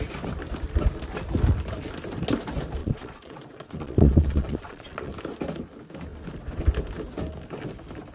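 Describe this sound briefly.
A flock of homing pigeons cooing, with bursts of wing-flapping as birds take off and land at the loft's landing board.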